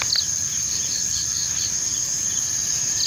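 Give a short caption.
Crickets and other insects at dusk: a steady high-pitched trill throughout.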